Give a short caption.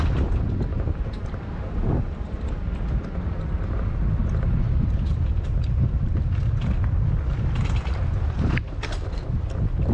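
Wind rumbling on the handlebar action camera's microphone as a mountain e-bike rides a dirt singletrack, with scattered sharp knocks and rattles as the bike jolts over roots and rocks.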